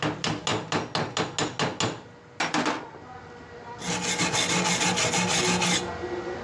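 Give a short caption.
Slag being cleaned off a freshly laid stick weld bead on steel.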